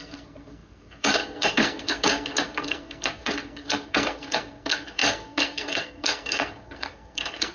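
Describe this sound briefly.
Hydraulic shop press bottle jack being pumped by hand.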